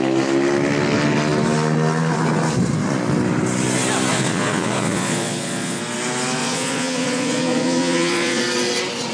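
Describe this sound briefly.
KF2 kart's 125 cc two-stroke engine running hard around the circuit. Its pitch climbs and drops again and again, and it grows louder and fades as the kart comes past and moves away.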